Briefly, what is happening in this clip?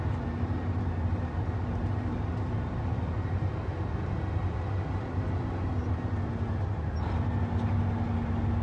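Heavy diesel truck engine running under way, heard from inside the cab with road noise.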